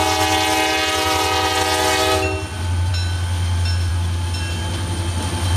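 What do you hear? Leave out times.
Wheeling & Lake Erie diesel locomotive's air horn sounding the grade-crossing signal.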